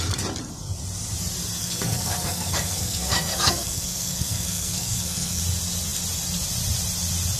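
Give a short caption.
Raw ground-beef hamburger patties sizzling on hot grill grates, a steady hiss, with a few clicks and scrapes as a metal spatula sets them down. A low steady hum runs underneath.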